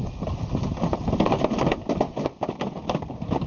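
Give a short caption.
Sheep hooves clattering in a rapid, irregular run of knocks as ewes run single file through a sheep-handling race in a DrenchMaster vaccinating machine.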